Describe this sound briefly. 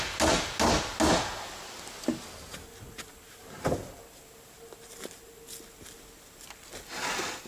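Hammer driving a nail into wooden roof boards.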